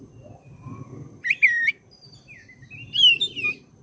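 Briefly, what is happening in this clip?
Black-breasted oriental magpie-robin (kacer dada hitam) singing.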